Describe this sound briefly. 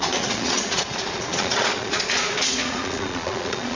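Close-up handling of a copier developing unit: fingers pressing and working a foam seal onto its plastic toner inlet, giving an irregular run of rustles, scrapes and small clicks. A faint steady hum with a few pitched tones lies beneath.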